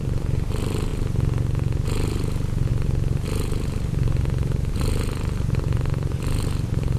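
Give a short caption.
Domestic cat purring steadily.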